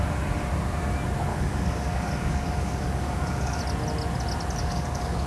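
Strong wind rumbling and buffeting on the microphone, with a faint steady hum underneath. From about one and a half seconds in until near the end, a series of quick high chirps sounds over it.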